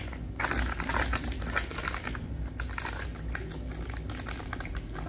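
Plastic candy bag crinkling and rustling as it is handled, a steady run of small irregular crackles and clicks.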